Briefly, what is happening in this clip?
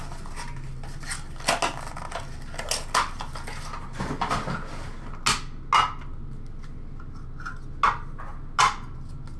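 Trading-card boxes and packs being opened and handled: cardboard and wrapper tearing and rustling in a few short stretches, with many scattered sharp clicks and knocks as boxes are set down and tossed aside, over a steady low hum.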